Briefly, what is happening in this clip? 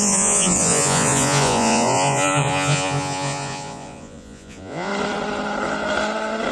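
Ford rally car engine at high revs, its pitch rising and falling again and again with throttle and gear changes. The sound is several short passes cut together.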